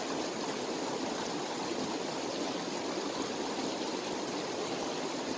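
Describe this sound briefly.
Shallow rocky stream rushing over stones, a steady, even rush of water with no let-up.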